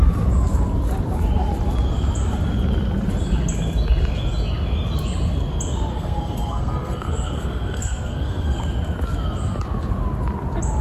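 An emergency-vehicle siren wailing, its pitch sliding slowly up and down over several seconds, twice in a row. Short high bird chirps repeat over it, with a steady low rumble underneath.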